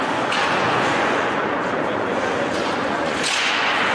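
Ice hockey game sound at a rink: a steady wash of crowd and rink noise, cut by two sharp cracks of sticks or puck about half a second in and near the end.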